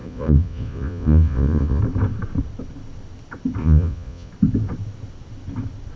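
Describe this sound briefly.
Irregular low thumps and knocks on a plastic fishing kayak's hull, with water slapping against it and a few sharper clicks of gear being handled.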